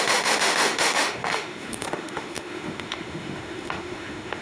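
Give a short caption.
Pine 2x4 stud block cracking and splitting as a flat-bladed tool is forced into it by hand.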